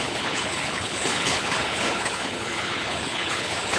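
Norfolk Southern freight train's covered hopper cars rolling past, a steady rumble and rattle of steel wheels on rail, with brief high-pitched wheel squeals coming and going.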